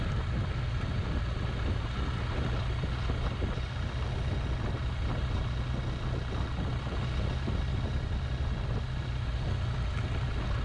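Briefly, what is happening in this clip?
A motorcycle running steadily on the road, a continuous low drone that holds level with no clear revving or gear changes.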